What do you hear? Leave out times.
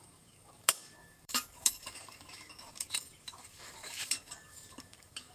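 Hand hammer striking red-hot steel prongs on a small iron stake anvil.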